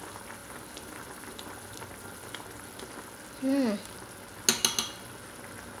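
Chicken soup boiling steadily in a pot, a low bubbling hiss with small pops. About four and a half seconds in, a metal spoon clinks against the pot a few times in quick succession, just after a brief falling tone.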